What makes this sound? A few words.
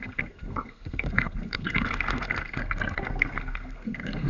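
scuba bubbles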